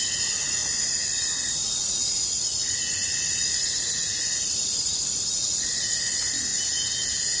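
Insects shrilling in a steady, dense high chorus. A long even note repeats three times, about every three seconds.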